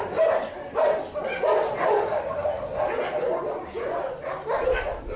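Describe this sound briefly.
Several dogs barking over and over in loud bouts.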